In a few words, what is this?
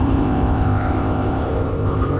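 motorcycle engine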